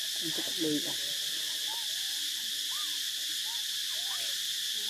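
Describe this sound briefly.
Steady outdoor insect chorus, a constant high buzzing drone.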